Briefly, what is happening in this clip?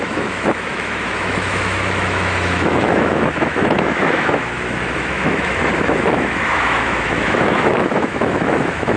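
Heavy wind buffeting on the microphone of an open-cockpit car on the move, with the car's engine running low underneath.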